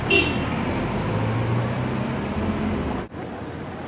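Street traffic noise with a low, steady engine hum, a brief high-pitched sound about a third of a second in, and an abrupt drop in level near the end.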